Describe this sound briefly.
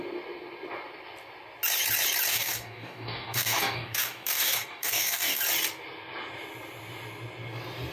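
Handling noise from a phone being moved around.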